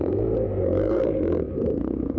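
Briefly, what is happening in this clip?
Dirt bike engine revving up and down as the motorcycle labours over rocks, with frequent sharp knocks and clatter of stones and the bike's chassis.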